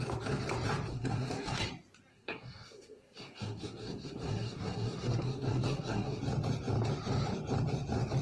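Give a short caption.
A steel blade rubbed back and forth on a fine, water-wetted sharpening stone in quick rasping strokes.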